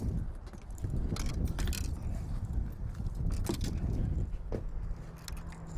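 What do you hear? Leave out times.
Wind buffeting the camera microphone as a heavy low rumble, broken by sharp clicks from handling baitcasting reels and rods.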